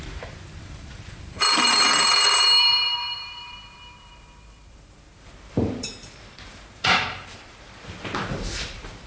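A servants' call bell rings loudly about one and a half seconds in, its tone dying away over the next two seconds. A few sharp knocks and clinks follow later.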